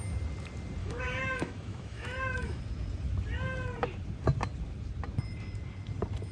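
A cat meowing four times, short calls about a second apart, each rising then falling in pitch. A few sharp clicks follow in the second half.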